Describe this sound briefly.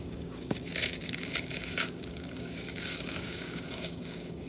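Saltine crackers being crushed and crumbled by hand into a bowl of meatloaf mixture.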